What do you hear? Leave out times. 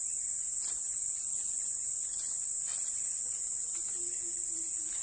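Steady high-pitched drone of insects, unbroken throughout.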